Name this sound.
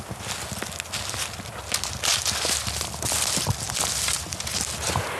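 footsteps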